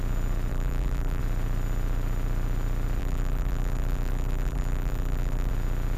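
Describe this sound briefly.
Hummingbird helicopter in cruise flight, its rotor and engine making a steady low drone with constant hiss as heard in the cockpit.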